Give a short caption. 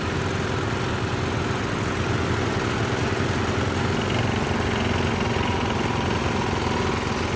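Several vintage Sears garden tractors' small engines running steadily as the tractors drive along in a line, giving an even, continuous engine drone.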